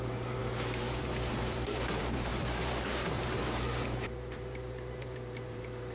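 A clock ticking in a quiet bedroom at night, with bedsheets rustling for about three seconds in the middle.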